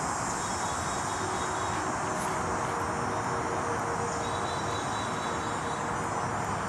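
Steady outdoor summer ambience: a continuous high insect drone, such as crickets or cicadas, over an even hiss, with no breaks or single events.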